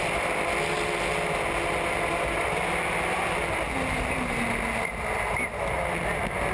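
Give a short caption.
Supercharged race boat engine running hard at speed, heard from onboard, its pitch rising and falling and wobbling with the throttle, over a steady rush of water spray.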